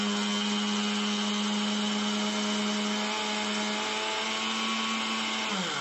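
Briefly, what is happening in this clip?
Electric mixer grinder blending carrot, sugar and milk in its stainless steel jar.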